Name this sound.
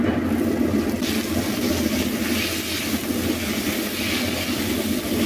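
frying onions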